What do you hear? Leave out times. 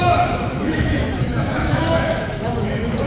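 Youth basketball game in a large gym: the ball dribbling and bouncing on the hardwood court in short repeated thuds, with players and spectators calling out, echoing in the hall.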